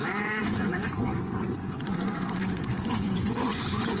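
Baby macaque giving a short, high, squealing distress cry about half a second in as it is held toward the water, which it is afraid of, over a low wavering drone.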